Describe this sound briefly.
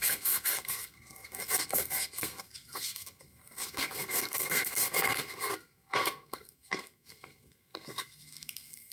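Large knife cutting raw chicken wings in half on a plastic cutting board: irregular runs of scraping, sawing strokes with sharp knocks of the blade on the board.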